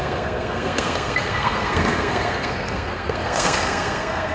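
Badminton rally: racket strings striking the shuttlecock in sharp cracks, four or so in a few seconds, the loudest about three and a half seconds in, each ringing on briefly in the large hall.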